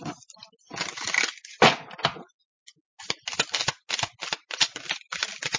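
A deck of cards being shuffled by hand. A short rustle comes first, then about halfway through a quick, uneven run of sharp snaps as the cards slap together, three or four a second.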